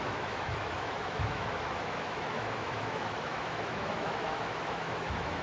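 Steady hiss of background noise with a few faint low thuds.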